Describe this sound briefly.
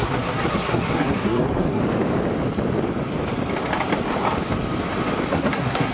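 Hydraulic boat trailer rolling over wet asphalt behind a farm tractor: a steady rumble and rattle of the rig, with the tractor's diesel engine running ahead.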